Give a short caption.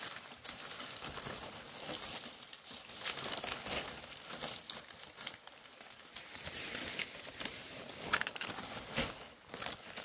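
Large fan-shaped palm leaves rustling and crackling as they are handled and laid over a bamboo roof frame.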